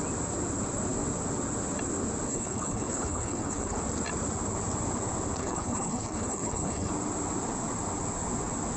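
Crickets trilling steadily in a high, continuous pitch, with a few faint taps.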